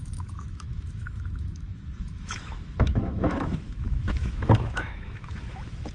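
A landed pickerel splashing and water pouring off it as it is lifted from the stream beside a kayak, with scattered sharp knocks and clicks of handling, the loudest about four and a half seconds in.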